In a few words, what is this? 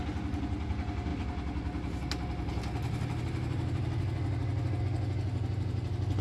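engine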